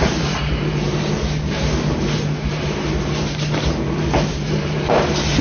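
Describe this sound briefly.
Sharp knocks and clatters of things being handled in a kitchen.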